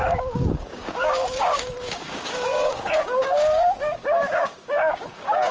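A pack of rabbit-hunting dogs barking and baying together in quick, overlapping cries: hounds in full cry running a rabbit.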